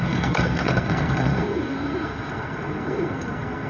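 Pigeons cooing softly over quiet city ambience. A low engine hum dies away in the first second or two.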